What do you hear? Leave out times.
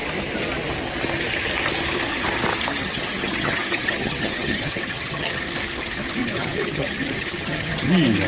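Steady trickle of a small garden stream.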